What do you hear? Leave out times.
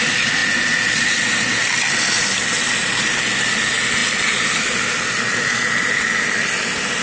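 N scale model train running on its track, heard faintly from a camera riding on it.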